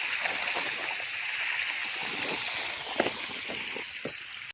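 Steady rush of running water, with a few faint taps and rustles; it starts and stops abruptly.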